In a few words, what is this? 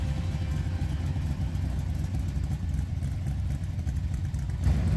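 car engine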